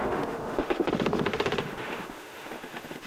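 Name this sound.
assault rifle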